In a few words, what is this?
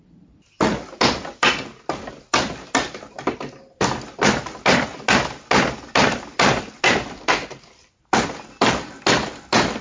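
wooden fence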